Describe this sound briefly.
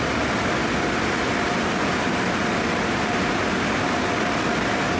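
Conveyor car wash tunnel in operation: a steady rush of water spraying from the arches and cloth brushes spinning against a car, with a faint steady machine whine underneath.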